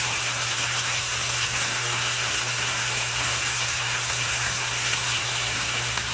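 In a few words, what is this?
trickling water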